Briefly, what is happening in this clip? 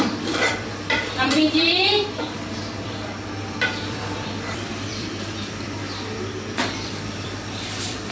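Steel cooking pots and utensils clanking.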